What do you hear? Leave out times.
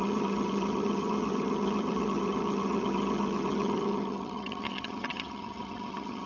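Car engine idling steadily under the car, an unchanging drone.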